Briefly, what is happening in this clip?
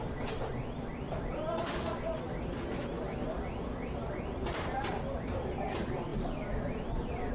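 Paintball markers firing across the field: scattered sharp pops at irregular intervals.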